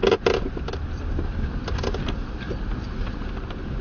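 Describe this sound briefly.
Off-road vehicle crawling through a shallow rocky creek crossing: a steady low rumble of engine and tyres, with a scatter of sharp knocks and clinks.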